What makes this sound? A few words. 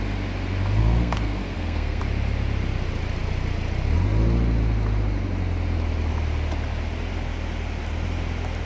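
car engine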